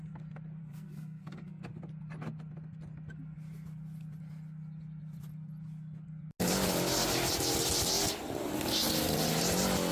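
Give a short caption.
A low steady hum with scattered faint clicks.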